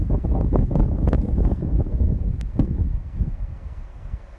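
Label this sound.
microphone noise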